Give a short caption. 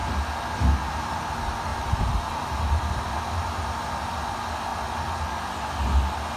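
Handheld hair dryer running steadily, a rush of air with a faint motor whine, drying a Shih Tzu's coat.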